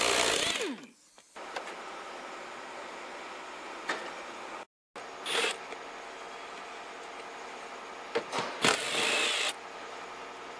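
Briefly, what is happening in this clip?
Power tools run in several short bursts while bolts are backed out of a car's floor.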